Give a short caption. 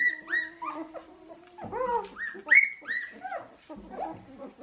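A litter of young puppies whimpering and squeaking.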